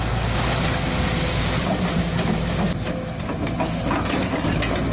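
CASE CX210C hydraulic excavator's diesel engine running steadily, with a clatter of sharp knocks from the digging that grows thicker in the second half.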